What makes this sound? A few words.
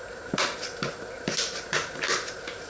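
paper bag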